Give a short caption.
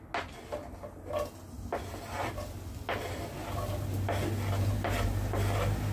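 Wooden spoon knocking and scraping on a cutting board as chopped onions are pushed off into a pot, a series of sharp taps and knocks.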